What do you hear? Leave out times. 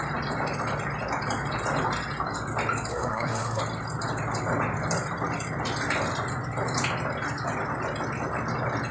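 Small wet licking clicks and ticks of a kitten grooming and mouthing an adult cat's head, over a steady low hum and hiss.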